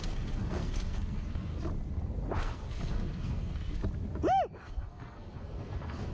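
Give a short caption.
Wind buffeting an action camera's microphone on a mountain bike descending a dirt jump line, with a steady low rumble of tyres and rattling over the packed dirt.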